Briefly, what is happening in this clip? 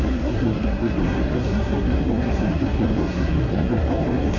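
Freight train in motion, heard from aboard an intermodal well car: a steady, loud rumble and rattle of steel wheels running on rail, with occasional faint clicks.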